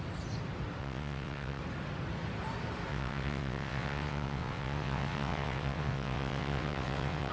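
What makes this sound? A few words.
background noise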